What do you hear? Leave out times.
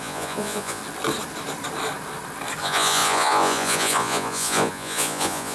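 A paper page of a spiral-bound colouring book being lifted and turned by hand.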